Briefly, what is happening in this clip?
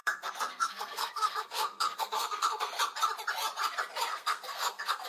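Chukar partridge calling.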